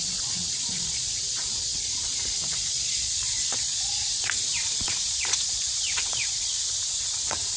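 Outdoor garden ambience: a steady high insect hiss, with several short, sharp chirps and clicks in the second half.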